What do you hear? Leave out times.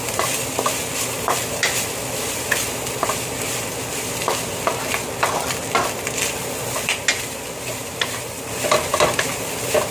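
Julienned carrots and ground meat sizzling in a wok while a wooden spatula stirs and scrapes them, with frequent irregular knocks of the spatula against the pan.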